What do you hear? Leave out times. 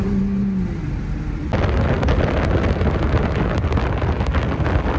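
Turbocharged Mazda Miata (NB) four-cylinder engine under wide-open throttle.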